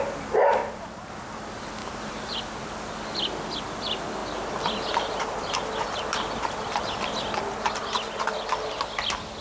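A dog barks twice, then small birds chirp faintly, with scattered short light clicks.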